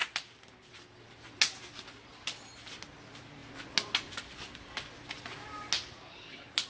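Forearms and hands slapping against each other in a fast Wing Tsun chi sao (sticking hands) exchange, one partner blindfolded: a string of sharp, irregular slaps, a few in quick pairs.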